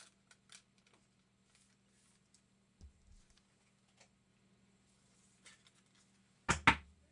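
Trading cards and plastic card holders being handled on a table: scattered small clicks and light sliding rustles, a dull thump about three seconds in, and two sharp knocks close together near the end, the loudest sounds. A faint steady hum runs underneath.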